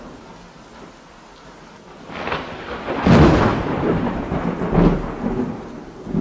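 Thunderstorm: rain hiss with rolling thunder that builds about two seconds in, a loud clap a little over three seconds in that rumbles away slowly, and a smaller clap about two seconds later.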